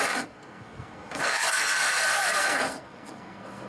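Yellow cordless drill running into a cedar 2x4 frame in two bursts, the second about a second and a half long, its motor whine rising and then sagging in pitch under load. The battery is running down.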